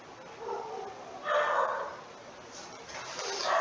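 A household pet's voice: two short calls about a second apart, the second louder.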